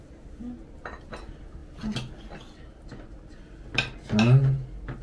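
Metal cutlery and tongs clinking and scraping against plates at a meal table: a few scattered clicks, the sharpest about three and a half seconds in.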